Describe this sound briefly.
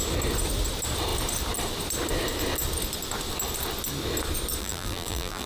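A puppy's soft sounds over a steady low rumble and scattered light clicks from walking along a grassy trail.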